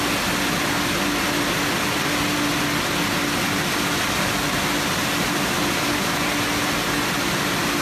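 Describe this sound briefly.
Photo-etching machine line running: a steady even rush of machine noise with a constant low hum.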